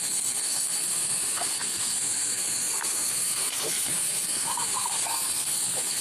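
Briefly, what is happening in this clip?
Forest insects droning steadily in a high, hiss-like band.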